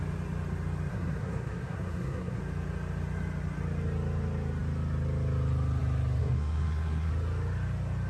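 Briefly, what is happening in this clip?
Side-by-side UTV engine running under load, its pitch rising and falling as it is throttled through deep muddy water, heard from inside the cab.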